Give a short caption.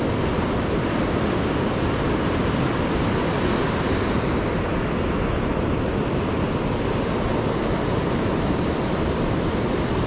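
Ocean surf washing onto the beach: a steady rushing noise, with some wind on the microphone.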